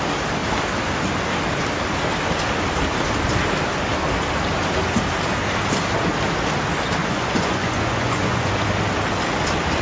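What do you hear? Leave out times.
Steady rain.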